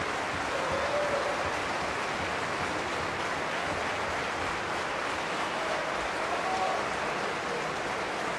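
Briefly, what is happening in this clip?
A large concert-hall audience applauding steadily.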